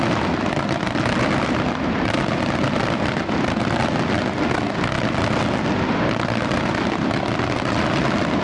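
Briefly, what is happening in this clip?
Daytime aerial fireworks: a dense, unbroken barrage of shell bursts and rapid bangs running together.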